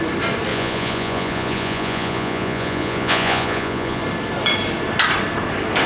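Steady rush of kitchen ventilation with a faint hum, and a few light clinks of metal plating tweezers against porcelain plates as flower petals are picked up and placed, about four in the second half.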